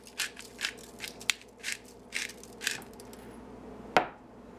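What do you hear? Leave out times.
Salt pouring out of a canister with a hissing rush.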